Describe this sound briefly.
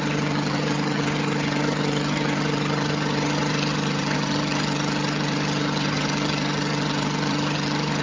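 Honda EG5500CL generator's single-cylinder petrol engine running steadily at a constant speed.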